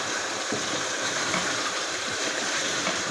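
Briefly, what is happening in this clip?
Chicken pieces steadily sizzling in desi ghee in a pot while being stirred with a spatula, at the frying (bhuna) stage just after the ground spices have gone in.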